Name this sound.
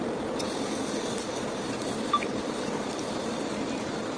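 sizzling food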